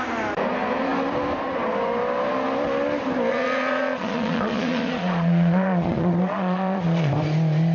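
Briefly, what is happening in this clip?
Historic rally cars running flat out on a tarmac stage. The engine note climbs and drops repeatedly as the revs rise and fall, with no let-up in loudness.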